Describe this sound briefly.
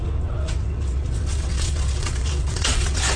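Trading-card pack wrapper crinkling and tearing as the pack is ripped open by hand.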